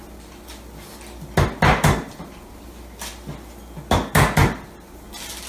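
Flat of a cleaver slapped down by hand onto ginger slices on a cutting board, crushing them: two runs of three sharp thumps, about two and a half seconds apart. A faint plastic-bag rustle near the end.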